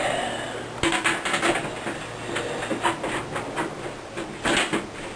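Irregular clicks and knocks of a perspex side panel being handled and fitted onto a PC case, with a cluster of louder knocks about four and a half seconds in.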